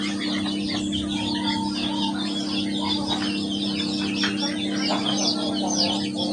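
Background of a poultry house: many chicks peeping over one another, faint and continuous, over a steady low hum.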